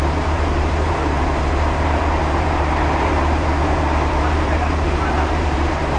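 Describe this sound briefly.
Steady low engine drone inside a moving vehicle's cabin, even in level throughout, with faint voices in the background.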